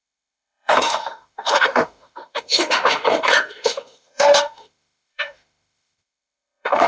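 Metallic clinking and rattling of cable ring terminals being handled and fitted onto battery posts: a run of clatters over about four seconds, the sharpest about halfway through, then a couple of short clinks near the end.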